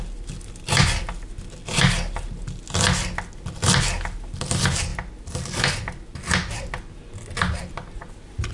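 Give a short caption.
Kitchen knife chopping a red onion on a wooden cutting board.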